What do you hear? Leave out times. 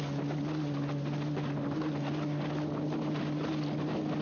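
Flipsky 70165 waterproof brushless motor driving an electric SUP board at high speed, a steady hum with a higher tone above it. Under it is the rush of water spray and wind on the microphone.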